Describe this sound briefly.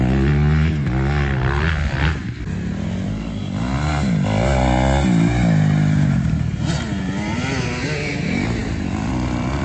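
Dirt bike engines revving up and falling back again and again as the bikes accelerate and slow through the turns and straights.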